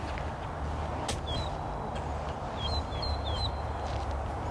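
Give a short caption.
A golf iron striking the ball.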